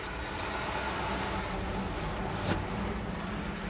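A loud car going by, a steady rumble and road noise that swells a little in the middle and eases off near the end.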